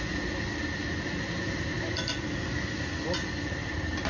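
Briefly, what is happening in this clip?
Eggs sizzling as they fry on a hot griddle.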